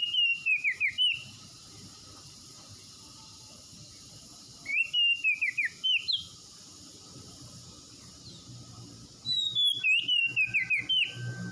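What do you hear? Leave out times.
Oriental magpie-robin singing.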